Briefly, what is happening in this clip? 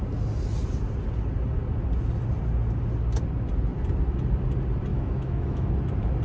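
Car pulling away from a standstill, heard from inside the cabin.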